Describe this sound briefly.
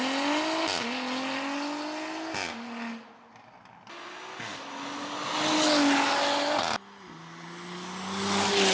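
Modified Audi SQ5's turbocharged V6, running through a catless downpipe and Integrated Engineering cat-back exhaust, accelerating hard. The engine note climbs through each gear and drops at each upshift, repeating several times, with brief lulls between pulls.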